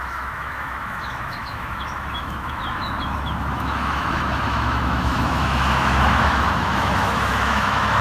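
Steady outdoor background noise that grows louder about halfway through, with a quick series of faint, high bird chirps in the first half.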